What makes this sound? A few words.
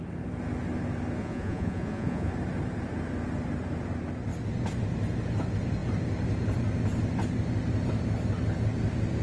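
diesel locomotive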